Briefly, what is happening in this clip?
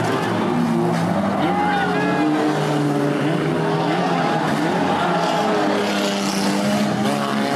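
Engines of several banger-racing cars revving unevenly together, pitches rising and falling as the cars push and shunt against one another in a pile-up.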